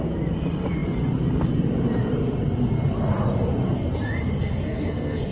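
Tropical forest ambience picked up by a handheld camera's microphone while walking: a steady low rumble on the microphone with an even, high insect drone above it, and one short rising chirp about two-thirds of the way through.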